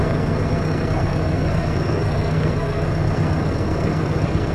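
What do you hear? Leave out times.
Tractor engine idling, a steady unchanging hum with a thin high whine above it.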